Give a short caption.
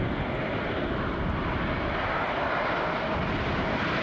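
Jet engines of a TAP Airbus A330neo, its Rolls-Royce Trent 7000 turbofans, on final approach: a steady roar with a faint whine.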